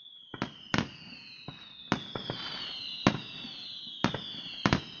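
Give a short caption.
Fireworks display.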